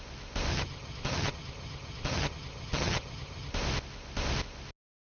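Static hiss, steady with louder surges roughly every half second to second, cutting off suddenly about four and a half seconds in.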